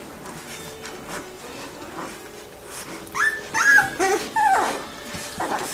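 Two-week-old Leonberger puppies whimpering and squealing while they jostle to nurse, a handful of short, high cries about three to five seconds in, with only faint shuffling before.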